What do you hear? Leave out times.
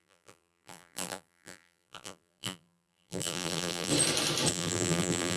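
Sewing machine running steadily as it stitches fabric, in two long runs.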